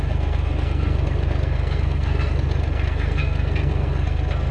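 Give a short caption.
Massey Ferguson 35 diesel tractor engine running steadily as the tractor drives along.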